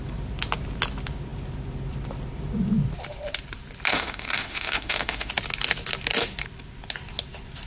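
A thin plastic snack packet handled and then torn open by hand. About four seconds in there is a sharp rip, then crinkling and a second sharp rip a couple of seconds later.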